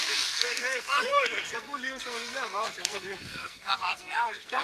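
A person plunging into shallow lake water, a big splash that dies away in the first half-second, followed by several people's voices calling out over the water.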